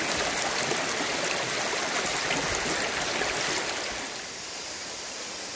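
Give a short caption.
Shallow stream running over a rocky bed.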